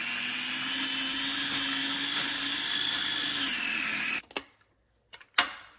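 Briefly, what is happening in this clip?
Electric food processor motor running steadily while grinding soaked chickpeas with parsley, garlic and onion for falafel mix.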